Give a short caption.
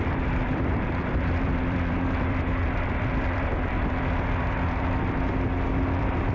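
BMW R 1250 GS Adventure's boxer twin idling.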